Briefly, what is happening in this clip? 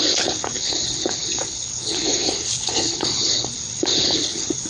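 Insects chirring steadily and high-pitched.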